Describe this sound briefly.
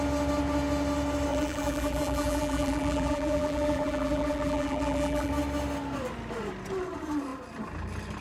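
Winco 35,000-watt PTO-driven generator running steadily off a tractor's power take-off, a steady whine over engine noise.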